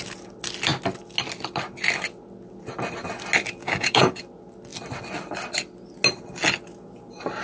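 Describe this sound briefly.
Knife slicing through a toasted waffle sandwich on a ceramic plate, the blade scraping and clinking against the plate in scattered, irregular strokes.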